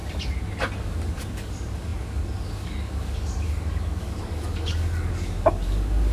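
A few short, scattered clucks from a tiger chicken that is being handled, the clearest near the end, over a steady low rumble.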